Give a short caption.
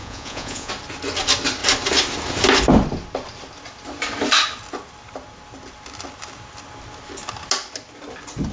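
Scraping and rubbing on the spruce top of an old violin as a small hand tool takes an old paper patch off a reopened crack, in irregular clusters of short strokes.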